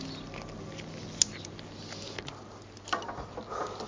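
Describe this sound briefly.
Scattered light clicks and metallic taps of pliers and small fasteners being worked around a motorcycle's radiator mounting.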